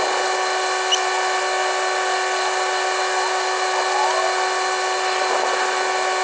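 A steady, high-pitched machine whine, like a small motor running, with a few faint short chirps and a couple of light clicks over it.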